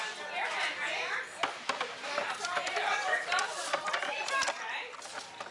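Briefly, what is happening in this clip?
Children talking and playing, their voices running on through the whole stretch, with several sharp knocks and bumps in between.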